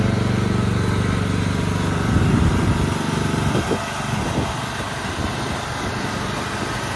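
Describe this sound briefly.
Toro riding lawn mower's Briggs & Stratton Intek 20 hp engine running steadily.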